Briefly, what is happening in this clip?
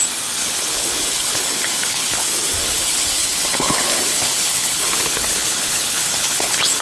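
Water spraying under pressure from a leaking bore pipe, a steady hiss, with scattered sharp clicks as a puppy jumps and plays in the spray.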